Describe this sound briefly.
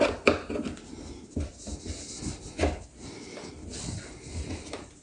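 Hook-and-loop (Velcro) strip holding a dishwasher's front panel being pulled apart, giving irregular short crackling tears as the fastening loosens.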